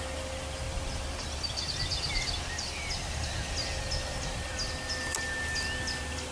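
Outdoor ambience with a low wind rumble and a faint steady hum. Through the middle, a small bird chirps a quick series of short high notes. A little past the middle there is one sharp click.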